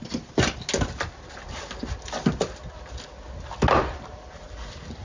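Wood-splitting work on a chopping block: light wooden knocks and clatter of split firewood pieces, then one loud wooden knock about four seconds in.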